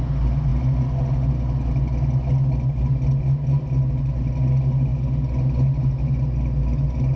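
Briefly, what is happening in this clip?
Freshly rebuilt 311 ci Ford 5.0 small-block V8 with a Comp XE274HR cam, running through an off-road H-pipe and 40-series mufflers during break-in driving.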